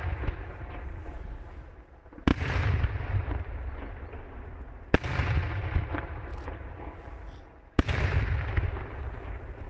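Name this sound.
fireworks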